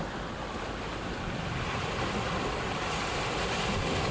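Sea waves washing in over a rock and pebble shore: a steady surf hiss that swells louder near the end.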